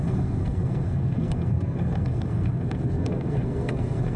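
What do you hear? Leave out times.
Car driving, heard from inside the cabin: a steady low rumble of engine and road noise with occasional light clicks.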